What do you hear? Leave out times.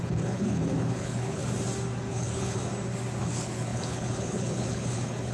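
A steady low hum with a faint wash of background noise.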